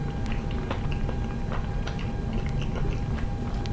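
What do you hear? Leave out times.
Close-up chewing of a mouthful of mashed potato with peas, with many small wet mouth clicks.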